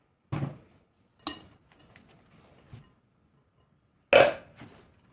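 Spoons knocking against a glass mixing bowl while olive oil is worked into a rough dough: three sharp knocks about a second apart and then near the end, the last the loudest, with faint stirring and scraping between.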